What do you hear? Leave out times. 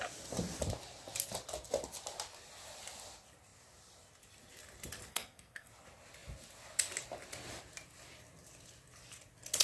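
A young raccoon rummaging with its paws and snout, making irregular bursts of rustling and crinkling with sharp little clicks.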